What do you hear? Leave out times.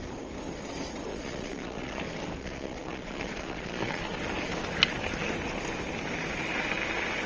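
2017 Trek Remedy 7 full-suspension mountain bike ridden along a dirt trail: tyres rolling and crunching over dirt and gravel with rattling from the bike, swelling and easing as the ground changes, and a few sharp knocks.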